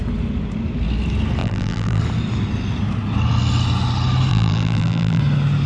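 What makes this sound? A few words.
drone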